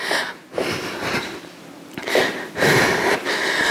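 A woman breathing hard while exercising: several audible breaths in and out, with a short quieter lull near the middle.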